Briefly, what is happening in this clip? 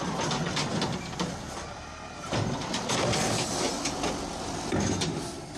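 Automated side-loader garbage truck collecting carts.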